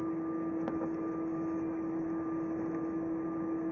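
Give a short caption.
Steady cabin noise inside an Airbus A320 taxiing after landing, its jet engines at idle.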